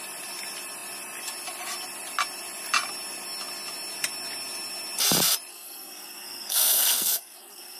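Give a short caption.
Welder laying short tack or stitch welds.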